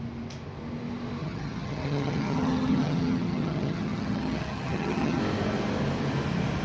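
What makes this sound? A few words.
traffic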